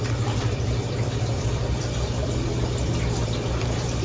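Steady low hum with an even hiss: continuous background noise in a small room, with no distinct events.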